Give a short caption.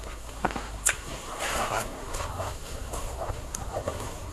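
Close-miked chewing and mouth sounds: many short wet clicks and smacks as she eats rice and fish curry with her fingers, with her hand working the rice on the plate between mouthfuls.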